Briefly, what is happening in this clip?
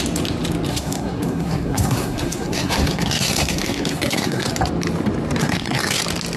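Crinkly plastic biscuit wrappers rustling and tearing as packets are opened, with scattered sharp clicks and knocks of biscuits and a chocolate bar being handled into bowls.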